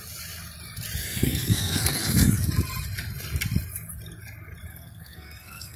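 Radio-controlled off-road truck running on a dirt track, its tyres scrabbling and chassis rattling, with a louder rush of noise from about one to three and a half seconds in.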